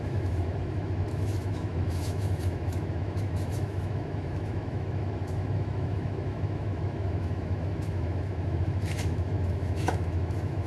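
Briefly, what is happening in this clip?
Chef's knife slicing a green bell pepper on a wooden cutting board: scattered sharp taps of the blade on the board.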